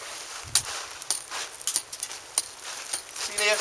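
Small pick-hammer striking and picking at a dry dirt bank, a run of irregular sharp knocks as loose earth is chipped away.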